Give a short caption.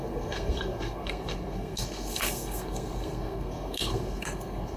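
A person eating roti with chicken curry by hand.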